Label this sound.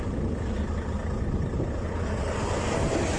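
road traffic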